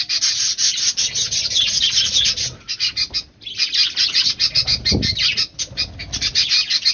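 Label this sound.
budgerigar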